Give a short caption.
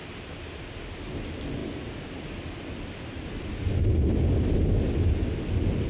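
Thunder rolling over steady rain.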